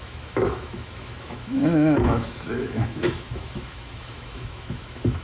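A few sharp clicks and knocks as the end fitting of a gas hood strut is twisted and pressed onto its ball stud, the loudest about two seconds in. A short grunt comes just before it.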